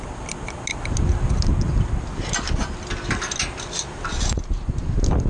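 Wind buffeting the microphone, rising and falling, with scattered light metallic clicks and clinks from a hand wrench and steel antenna-mount hardware.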